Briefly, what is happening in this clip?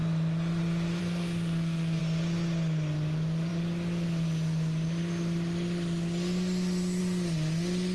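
Turbocharged diesel engine of a Case IH 335 Pro Stock pulling tractor running at high revs.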